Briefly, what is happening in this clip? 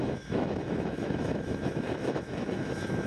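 Radio-controlled model helicopter's engine and rotor running with a steady high whine that grows loud as it comes in low.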